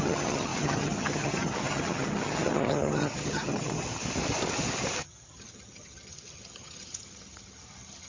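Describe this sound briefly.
Wind buffeting the microphone of a bike-mounted camera and the riding noise of a mountain bike descending a dirt downhill trail, a loud rush that surges and eases with speed.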